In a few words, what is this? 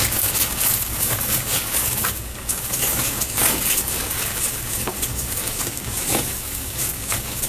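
artificial foliage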